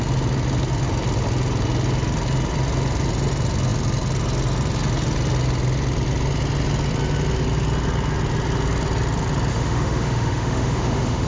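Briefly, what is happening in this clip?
ATV engine running steadily, with a constant low hum and a hiss over it.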